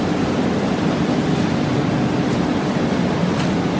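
Steady rushing background noise with a low hum underneath, and one faint tick near the end.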